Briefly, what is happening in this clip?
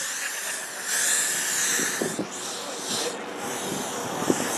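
Aerosol hairspray can spraying: a steady hiss in about four long bursts with brief breaks between them.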